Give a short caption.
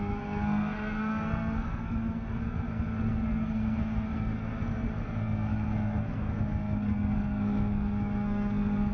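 2005 Honda CBR600RR's inline-four engine running hard on track, heard onboard with wind rush on the microphone.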